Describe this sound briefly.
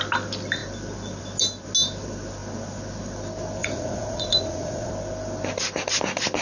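Small metal watch parts held in tweezers are rinsed in a glass jar of distilled water: light splashes and clinks of metal and tweezers against the glass.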